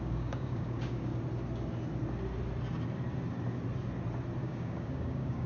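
A steady low mechanical hum and rumble, with a few faint ticks.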